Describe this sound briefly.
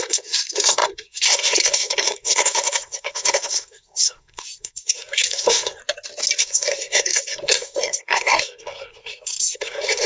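14-2 Romex (plastic-sheathed electrical cable) being pulled and fed through holes in drywall and wood framing: irregular rustling and scraping of the sheathing sliding and rubbing, in quick uneven strokes.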